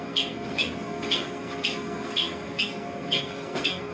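Cabin sound of a New Flyer XHE40 hydrogen fuel-cell electric bus moving slowly: a steady hum of several held tones, with a regular sharp ticking about two times a second.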